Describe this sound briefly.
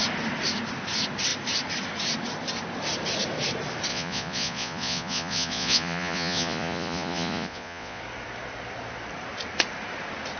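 Hand sanding a paper rocket motor tube with a sanding pad.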